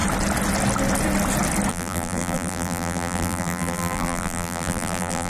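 Chicken tikka gravy simmering in a pot, a steady low bubbling.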